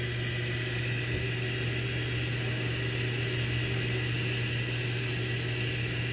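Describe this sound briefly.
Small electric motors and rotor blades of a toy remote-control helicopter whirring steadily at a high pitch.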